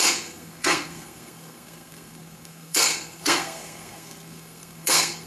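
Click-type torque wrench snapping off at its 72 ft-lb setting on a motorcycle's swing arm pivot lock nut, five sharp metallic clicks in pairs and then one more. Each click signals that the set torque has been reached.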